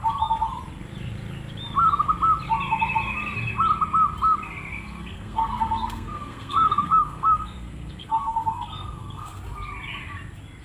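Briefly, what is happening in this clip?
Zebra doves (perkutut) cooing.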